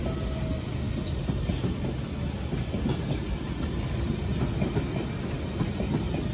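London Underground 1992-stock tube train running along the platform: a steady low rumble with light wheel clatter over the rail joints.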